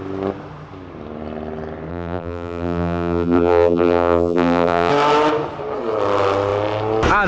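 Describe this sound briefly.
Several cars accelerating past on a city street, their engines revving up in repeated rising sweeps as they pull through the gears.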